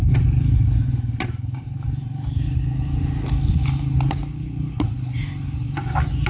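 A wooden spoon stirring in a metal cooking pot, knocking against it in sharp clicks every second or so, over a steady low rumble.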